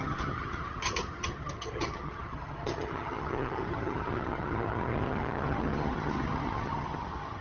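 Light clicks and knocks from a vending machine's hinged metal delivery flap and a bowl of udon lifted out of the hatch, ending in one sharp clack about two and a half seconds in as the flap snaps shut, over steady background noise.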